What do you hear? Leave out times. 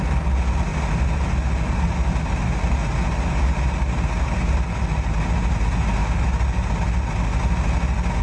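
Light aircraft in level flight: a steady engine drone mixed with heavy wind rush over the camera mounted outside the fuselage.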